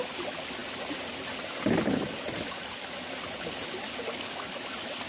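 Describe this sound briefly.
Shallow mountain stream running steadily over rocks, a constant babble and trickle of water.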